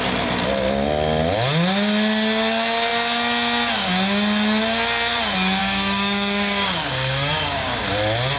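Two-stroke chainsaw revving up about a second in and running at full throttle as it cuts into the base of a dead pine trunk, its pitch dropping in steps under load. Near the end it throttles down and revs briefly twice.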